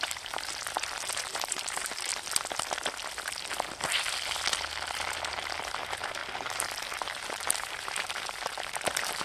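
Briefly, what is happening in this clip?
Whole frogs deep-frying in hot oil in a clay pot: a steady, dense sizzle with rapid crackling and spitting of the oil.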